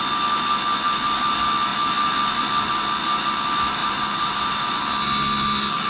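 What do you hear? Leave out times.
Reinforced abrasive cutoff wheel on a tool and cutter grinder cutting through a high-speed steel tool blank that turns in a motorized work head: a steady grinding hiss over a constant high whine.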